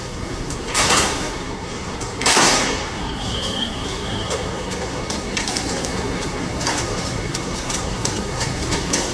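Airport terminal concourse ambience: a steady hall noise with faint voices and light clicking and rattling from rolling suitcases and footsteps on the tiled floor. Two short hissing swooshes come about half a second in and just under two and a half seconds in, the second the loudest.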